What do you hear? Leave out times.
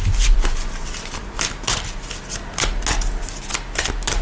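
A deck of tarot cards shuffled by hand, an irregular run of sharp, short card-on-card slaps and flicks.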